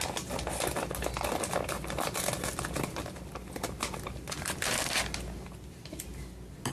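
Plastic fish-shipping bag crinkling and crackling as it is handled and cut open at the knot with scissors, with irregular crackles, a louder rustle about four and a half seconds in and a sharp crackle near the end.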